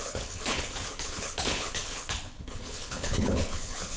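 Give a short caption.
Wire whisk beating eggs and sugar in a stainless steel bowl: a fast, continuous scraping and clicking of the wires against the metal.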